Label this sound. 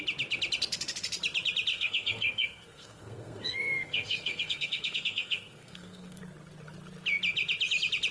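songbird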